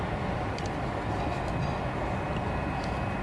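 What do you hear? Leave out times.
Steady outdoor background noise: a low rumble with a hiss over it and a faint, thin, high steady tone.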